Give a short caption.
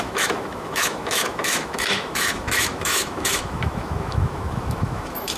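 Ratchet screwdriver clicking in quick, evenly spaced runs as it undoes the screws holding the grille.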